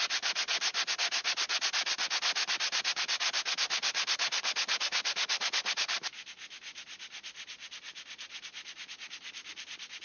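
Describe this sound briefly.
Hand-sanding rust off the steel blade of a vintage cleaver: rapid, even back-and-forth scraping strokes.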